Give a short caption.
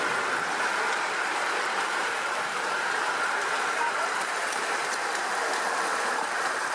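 Small handmade rail trolley rolling along railway tracks.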